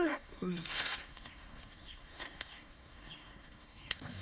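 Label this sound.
snapping twigs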